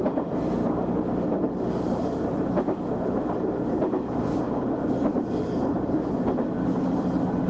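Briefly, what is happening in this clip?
KiHa 100 diesel railcar running along the track: a steady engine drone mixed with wheel-on-rail noise and a few clicks over the rails.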